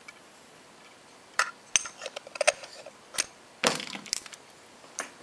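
Metal pocket watches clinking and knocking as they are handled, put down and picked up: a run of sharp, irregular clicks that starts about one and a half seconds in.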